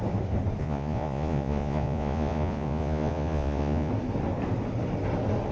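Kolkata tram running along its street rails, heard from inside the carriage: a loud, steady rumble of the wheels and running gear.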